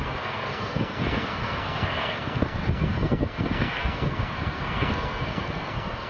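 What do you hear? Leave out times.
Boeing 787-8 twin jet engines running at low taxi power, a steady whine under heavy wind buffeting on the microphone.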